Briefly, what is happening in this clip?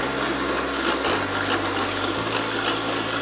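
Electric hand mixer running steadily at its lowest speed, its beaters whipping liquid cream in a stainless-steel bowl.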